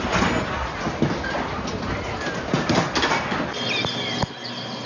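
Carousel ride noise, a busy clatter of knocks and clicks. About four seconds in it cuts to a quieter scene with a steady high tone and two sharp clicks.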